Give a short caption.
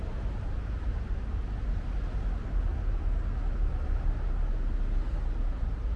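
Steady low rumble of road traffic, with vehicles running close by.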